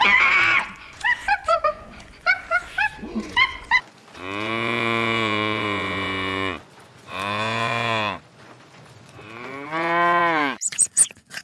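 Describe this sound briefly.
A string of different animal calls.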